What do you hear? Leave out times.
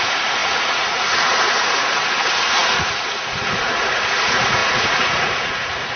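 Small Lake Michigan waves washing steadily onto a sand beach.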